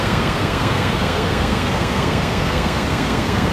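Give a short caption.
A large waterfall in heavy flow, close to the microphone: a loud, steady rush of falling water that never lets up.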